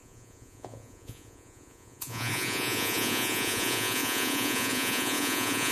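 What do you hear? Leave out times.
Electric mixer grinder with a stainless steel jar grinding chutney paste.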